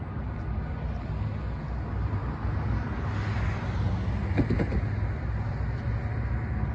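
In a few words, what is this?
train horn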